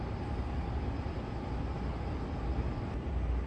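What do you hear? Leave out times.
Steady cabin noise inside a Boeing 787-9 airliner: a constant low rumble and airy rush with a steady whine.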